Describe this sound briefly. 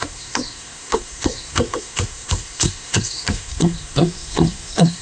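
Hand work on wood.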